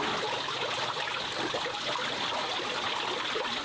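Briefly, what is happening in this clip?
Steady rush of running water, with pigeons cooing now and then.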